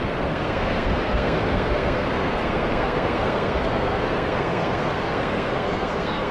east from Porto da Cruz - ocean
intense swoosh of ocean waves several dozen meters down the cliff.